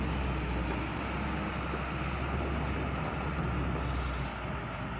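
Diesel engine of a large box truck running as the truck drives slowly up a ferry's loading ramp. It makes a low, steady sound that eases off about four and a half seconds in.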